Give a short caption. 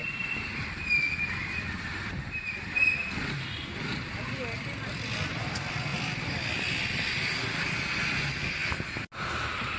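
Street traffic heard from a moving motorcycle: steady road and wind noise.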